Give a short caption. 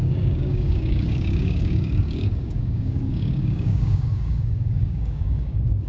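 Engine and road rumble inside a moving car's cabin in traffic, steady and low.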